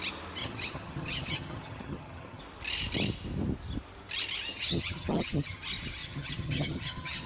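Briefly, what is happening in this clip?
Wild monk parakeets calling: runs of short, high squawks in quick succession, coming in several clusters.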